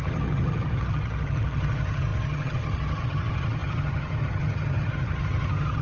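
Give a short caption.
Harley-Davidson CVO Pan America's Revolution Max 1250 V-twin engine idling steadily.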